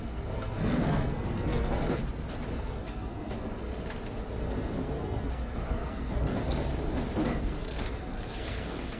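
Inside an NJ Transit passenger coach running at speed: a steady low rumble of wheels on rail, swelling louder about a second in and again about six seconds in, with a brief hiss about eight seconds in.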